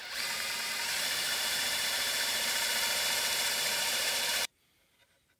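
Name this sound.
drill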